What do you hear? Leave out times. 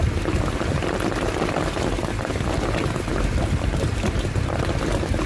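Rain mixed with small hailstones falling on leaves and paving: a steady, dense patter of fine ticks.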